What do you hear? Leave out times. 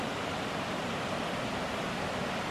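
Copper Falls cascading over tiers of rock ledges: a steady, even rush of falling water.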